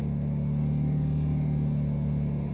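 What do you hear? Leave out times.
Mazda Miata race car's four-cylinder engine idling steadily while the car stands still, heard from inside the cabin.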